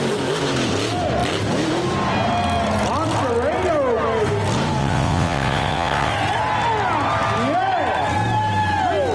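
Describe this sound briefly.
Mega mud trucks racing at full throttle, the engines loud, their revs surging up and falling back again and again as the tires churn through mud and the trucks go over jumps.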